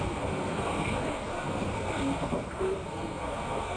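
Steady running noise heard on board a low-floor Alstom Cityway tram as it rolls along its track: a continuous rumble of wheels on rail and running gear.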